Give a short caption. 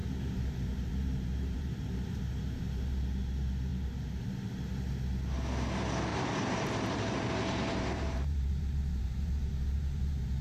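Lockheed C-130H Hercules four-engine turboprop engines and propellers running as the aircraft taxis. Mostly a steady, deep drone with an even low hum.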